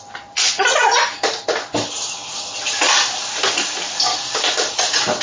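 Dry onion skins crackling and rustling as an onion is peeled by hand, with irregular sharp crinkles.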